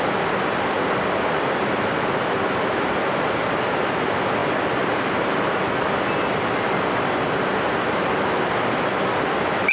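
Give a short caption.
ED75 electric locomotive standing at a station platform with a steady hum and hiss.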